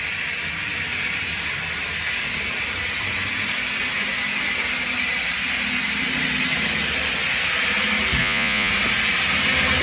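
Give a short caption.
N gauge model train running along the track.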